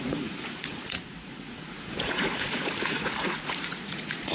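Small handling sounds in a plastic sit-on-top fishing kayak over faint water noise: a few light knocks, then a quick run of sharp clicks near the end.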